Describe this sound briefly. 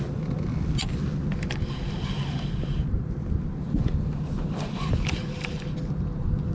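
A steady low rumble with a few short, sharp clicks from a baitcasting reel being handled.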